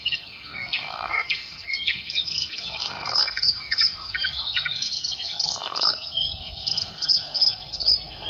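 A frog croaking four times, a short call about every two and a half seconds, while songbirds chirp and sing throughout.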